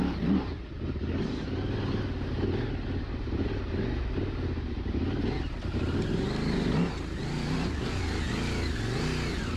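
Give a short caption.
KTM 890's parallel-twin engine revving up and down as the motorcycle is ridden up a rocky track.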